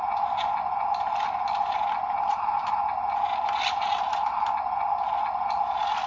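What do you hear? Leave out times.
Small electric motor and gearbox of a toy RC dump truck whining at a steady pitch, with scattered clicks and rattles.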